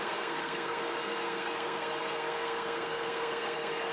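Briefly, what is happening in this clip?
Tractor engine running steadily while it drives a rear-mounted Kobashi Gaia levee-plastering machine, whose rotor and disc are packing and smoothing mud into a paddy levee. A steady, even hum with a few held tones.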